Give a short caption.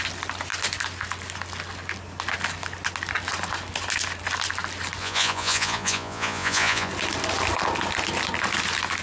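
Plastic mailer packaging crinkling and rustling as hands pick it open, a steady run of small crackles.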